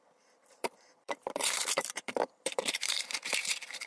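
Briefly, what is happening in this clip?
Toy packaging being torn open and unwrapped, in runs of tearing and crinkling.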